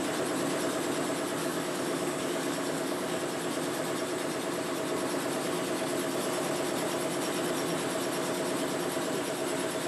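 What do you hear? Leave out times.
Vapor blasting cabinet running, its nozzle spraying a hissing jet of water and abrasive at a brake caliper bracket to strip it clean. A steady mechanical hum runs underneath the hiss.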